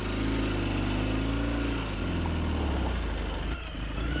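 Ural Gear Up sidecar motorcycle's 750 cc flat-twin engine running under way, its pitch swelling and dropping, with a brief dip about two seconds in.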